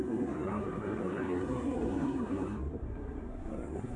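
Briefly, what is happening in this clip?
Enduro motorcycle engine at race pace, revving up and down as the rider works the throttle through the turns of a dirt track.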